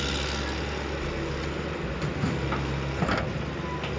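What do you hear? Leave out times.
A large vehicle's engine running steadily at idle.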